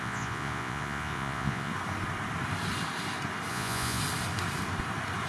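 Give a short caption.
Steady rumble of road traffic.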